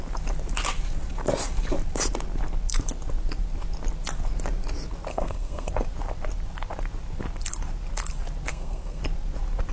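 Close-miked bites into a frozen ice pop: irregular, crisp crunching cracks as the ice breaks, with chewing in between.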